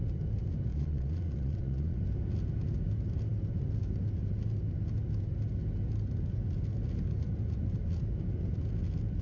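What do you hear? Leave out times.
Jet engines of a Boeing 737-800 heard from inside the cabin beside the wing: a steady low rumble.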